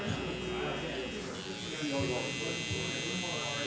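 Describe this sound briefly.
Electric hair trimmer running with a steady high buzz as it cuts hair.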